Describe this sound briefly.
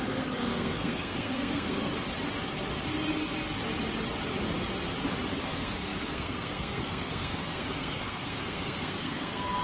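Steady hiss and hum from a stationary Class 444 Siemens Desiro electric multiple unit standing at the platform, its onboard equipment running.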